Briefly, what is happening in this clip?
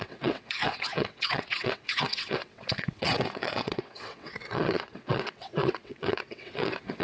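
Close-miked crunching and chewing of a crisp, gourd-shaped cookie.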